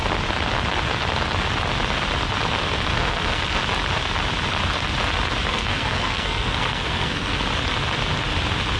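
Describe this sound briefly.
Heavy rain falling steadily and pattering on hard surfaces.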